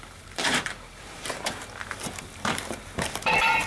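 A few separate light clicks and knocks, with a short cluster of them near the end, as hands and the camera move over cast iron boiler sections.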